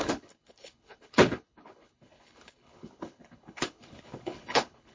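Cardboard packaging box being handled and opened: a few short knocks and bumps with light scraping in between.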